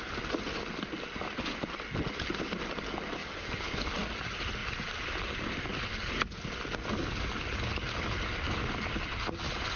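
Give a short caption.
Bike descending a rough trail at speed: wind rushing over the on-board microphone, with the tyres and bike rattling and knocking over the ground throughout.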